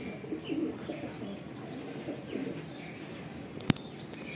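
Domestic pigeons cooing, with scattered higher-pitched chirps and one sharp click about four seconds in.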